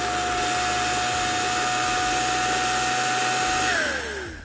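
Electric mini food chopper running, a steady high motor whine over the rattle of the blades. About four seconds in it is switched off, and the whine drops in pitch as the blades spin down to a stop.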